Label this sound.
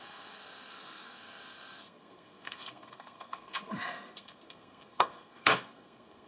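label printer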